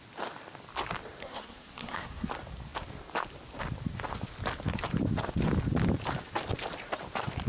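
Footsteps walking along a dry forest trail, crunching on pine needles and fallen leaves at an uneven pace of roughly two steps a second. About two thirds of the way in, a louder low rumbling joins the steps for a second or so.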